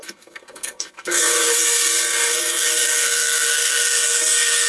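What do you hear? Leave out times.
Electric scroll saw running and cutting a wooden toy wheel, its motor hum steady under the blade's hiss.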